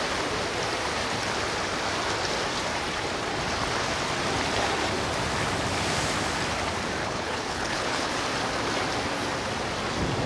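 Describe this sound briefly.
Passing powerboats throwing spray and wake, a steady rush of water with wind on the microphone.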